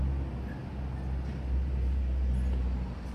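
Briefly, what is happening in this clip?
Orion VII Next Generation hybrid-electric transit bus pulling up close and idling.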